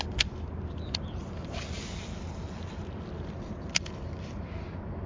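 Steady low rumble with a few light, sharp clicks from a baitcasting reel being handled while a lure is worked: two just after the start and one about four seconds in.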